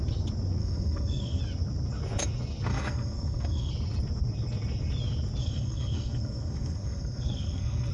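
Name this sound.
ratchet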